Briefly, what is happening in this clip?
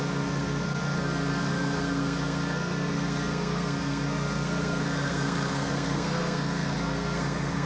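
Commercial walk-behind lawn mower engine running steadily.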